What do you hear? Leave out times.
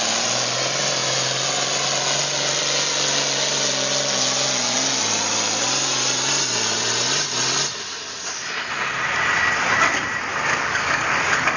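International 1066 diesel pulling tractor's engine running with a pulsing, uneven beat.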